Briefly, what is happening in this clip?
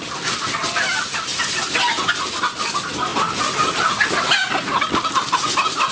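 A flock of chickens, roosters and a hen, clucking continuously.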